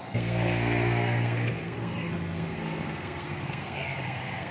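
An engine running at a steady pitch, a low hum that comes in just after the start, is loudest for about the next second and a half, then carries on more quietly.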